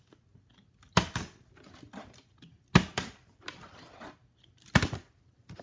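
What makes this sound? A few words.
plastic bottle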